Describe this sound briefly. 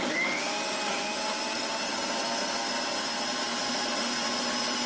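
Electric blender running at full power, blending orange segments with sugar into pulpy juice. A few light clicks come first.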